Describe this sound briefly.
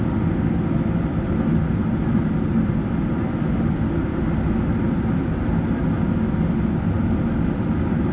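Steady cabin noise inside a Boeing 777-300ER, the drone of its GE90 engines and a low rumble holding even, with no run-up or change in power.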